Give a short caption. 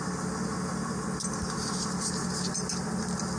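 A steady low mechanical hum, with a few faint light metallic clicks as hands work the fuel-line fittings on a marine diesel's injection pump.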